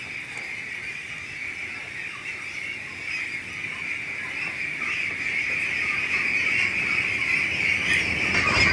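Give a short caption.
A flock of Pekin ducks quacking together in a steady din.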